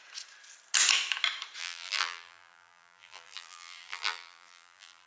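Steel screwdriver prying and scraping among the valve springs and retainers of a Ford flathead V8 block: a loud metal scrape and creak about half a second in, then a few sharp metallic clicks.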